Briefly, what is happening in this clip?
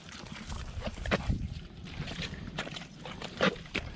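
Muddy water sloshing and splashing irregularly as people wade through a swamp foraging for kambong-kambong snails.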